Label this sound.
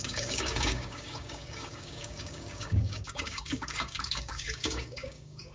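water tap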